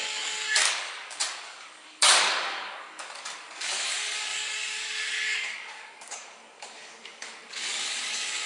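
Cordless drill-driver running in several short bursts of a second or two, driving the terminal screws of capacitor cans, with a sharp clack about two seconds in.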